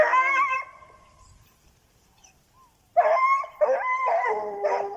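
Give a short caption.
Hunting dogs baying and howling on a rabbit's trail.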